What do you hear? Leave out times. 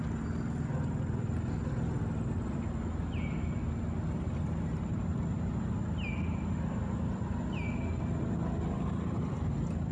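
Steady low outdoor rumble like distant traffic.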